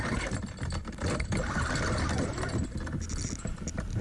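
Rough, irregular rumbling and scraping of clothing rubbing against a body-worn camera's microphone, mixed with wind buffeting it, as a fishing reel is cranked during a fight with a big fish.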